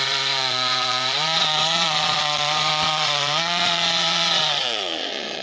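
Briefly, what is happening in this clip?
Two-stroke petrol chainsaw cutting into the base of a mango tree trunk.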